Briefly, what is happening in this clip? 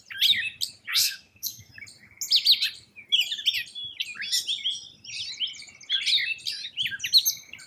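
Gray catbird singing: a long run of short, varied, high-pitched notes, with a few brief pauses between phrases.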